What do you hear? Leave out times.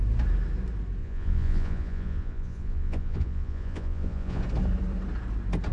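Pickup truck engine rumbling and revving up several times under load as it strains to pull a hitched camper trailer that won't budge, with scattered clicks and knocks.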